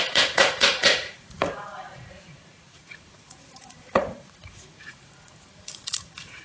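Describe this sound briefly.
A metal spoon beating the back of a pomegranate half, knocking the arils loose into a plastic bowl.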